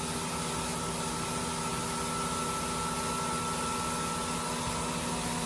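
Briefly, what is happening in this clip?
Motorboat engine running steadily under way, over a rushing haze of wind and water.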